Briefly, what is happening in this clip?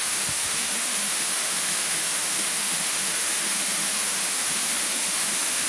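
A waterfall: thin strands of water cascading down a steep rock face and splashing onto rocks, making a steady, even rush.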